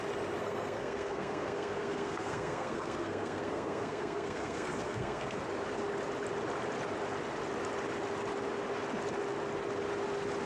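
A river boat's engine running at a steady cruise with a constant low hum, over a continuous wash of water noise.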